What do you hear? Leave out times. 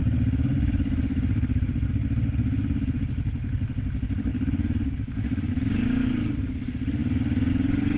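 Kawasaki KLE 500's parallel-twin engine running at low revs on a rough gravel trail.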